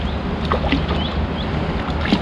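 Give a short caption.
Small irregular water splashes and clicks as a hooked rainbow trout is played and brought in to the bank, over a steady low rumble of wind on the microphone.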